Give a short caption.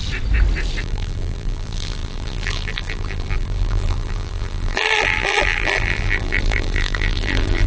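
Mallard-style quacking.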